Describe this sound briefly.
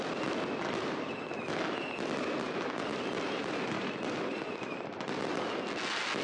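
Many New Year's Eve fireworks going off at once: a dense, unbroken run of bangs and crackling from aerial shells and firecrackers.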